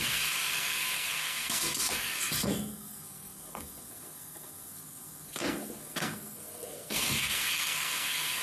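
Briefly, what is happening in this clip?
Pneumatic picture-frame underpinner joining a moulding corner.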